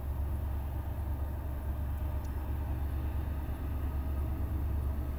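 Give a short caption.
Low, steady rumble of a distant diesel freight train.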